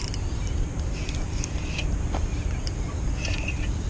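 A steady low outdoor rumble with a few faint short ticks; about three and a half seconds in, a hooked tailor splashes briefly at the water's surface.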